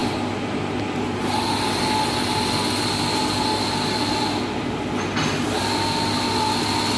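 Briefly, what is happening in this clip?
Wide-format inkjet banner printer running a print job: the print-head carriage whirs across the media in long passes.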